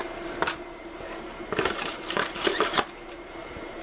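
Paper and cardboard rustling with light clicks and knocks as a paper guide is handled and a coiled USB cable is taken out of a cardboard box: a brief rustle about half a second in, then a longer stretch of handling noise in the middle.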